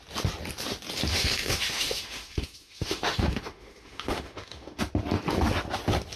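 Cardboard mailing box being handled and opened: irregular rustling, crinkling and scraping of card, with its tear strip being pulled near the end.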